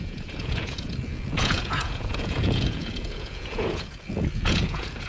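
2014 Giant Glory downhill mountain bike rolling fast down a dirt trail: a steady low rumble of tyres on dirt, with two sharp knocks or rattles from bumps about one and a half and four and a half seconds in.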